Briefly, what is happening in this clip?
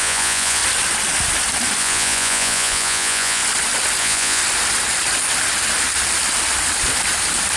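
Shallow river water flowing over rocks: a steady rushing, with a few brief low thumps.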